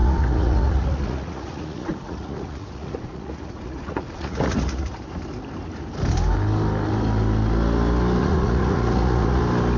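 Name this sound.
boat engine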